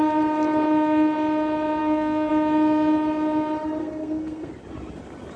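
DEMU train's horn sounding one long, steady blast that stops a little over three and a half seconds in, over the running noise of the moving train.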